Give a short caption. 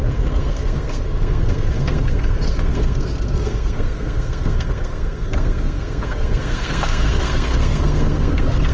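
A car driving slowly over a rutted, muddy dirt track, heard from inside the cabin: a steady low rumble of engine and tyres, with scattered knocks and rattles as the wheels drop into the ruts.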